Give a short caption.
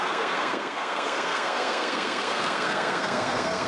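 Steady street traffic noise of passing vehicles and engines.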